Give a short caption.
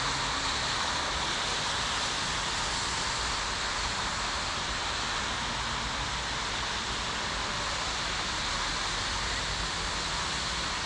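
Steady road traffic noise: an even hiss of passing cars over a low rumble, with no sudden loud crack standing out.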